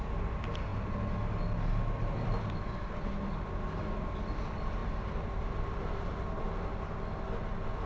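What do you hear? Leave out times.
Heuliez GX 327 city bus idling at a stop.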